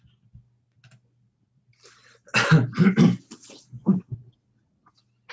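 A person coughing: a fit of four or five quick, loud coughs about two and a half seconds in, with a shorter burst near the end, over a faint steady electrical hum on a video-call microphone.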